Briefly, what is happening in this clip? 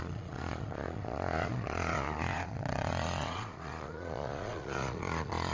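Suzuki LTZ 400 quad's single-cylinder four-stroke engine revving up and down over and over as it is drifted in circles, rear wheels spinning on loose gravel.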